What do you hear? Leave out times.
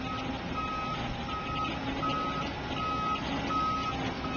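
Concrete mixer truck reversing: its back-up alarm beeps at a steady, even pace at a single high pitch over the running truck engine.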